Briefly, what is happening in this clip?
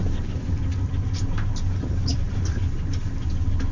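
A boat's engine running steadily with a low drone, with a few faint short clicks over it.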